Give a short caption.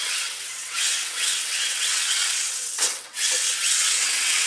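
Two Tamiya TT-01E radio-controlled cars with 20-turn brushed motors drifting on concrete. A high motor and gear whine rises and falls with the throttle over the hiss of drift tires sliding, with a few sharp knocks.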